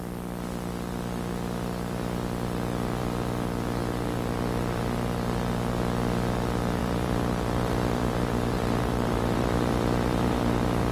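A steady droning hum with many overtones and a faint regular low pulse, growing slightly louder over the span, with no clicks or knocks from tools.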